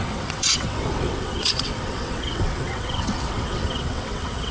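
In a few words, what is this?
insects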